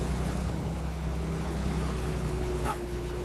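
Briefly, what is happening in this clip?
Wheeled excavator's diesel engine running steadily under load, with a steady whine over it, as the bucket digs soil out of a well pit and dumps it.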